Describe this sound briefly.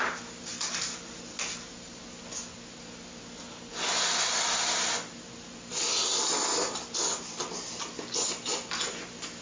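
A person slurping ramen noodles.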